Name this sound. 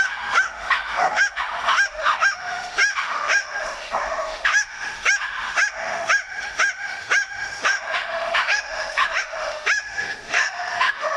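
dog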